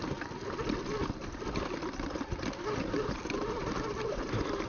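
Sur-Ron electric dirt bike's motor whining under heavy load on a steep climb, its pitch wavering up and down, with scattered clicks and crunches from the bike working over rock.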